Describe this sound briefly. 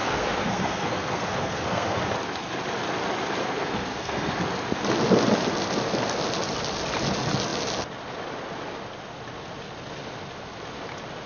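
Heavy rain pouring down in a severe thunderstorm, a dense steady hiss with rumbles of thunder swelling through it.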